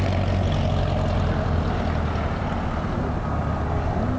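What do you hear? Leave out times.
Cessna 140's propeller-driven flat-four engine running as the plane comes in low and lands.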